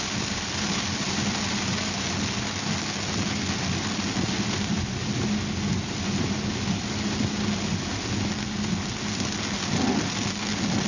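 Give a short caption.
Heavy rain beating steadily on a Volvo S90's windscreen and roof, heard from inside the moving car, over a steady low hum of the car on the wet road.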